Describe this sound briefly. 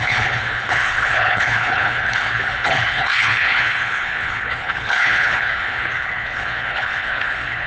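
Ice hockey play heard from the goal crease: skates scraping and carving on the ice, with sharp clacks of sticks and puck now and then, echoing in the rink. The two loudest clacks come late on, and a low steady hum sits underneath.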